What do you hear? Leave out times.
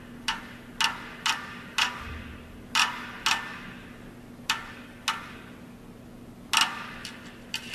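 Wooden board with metal fittings creaking and clicking under a dancer's shifting weight, picked up and amplified.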